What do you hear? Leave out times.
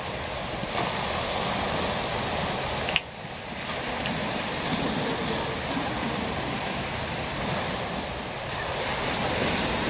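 Sea waves washing and breaking on a rocky shore, swelling and easing, with wind buffeting the microphone.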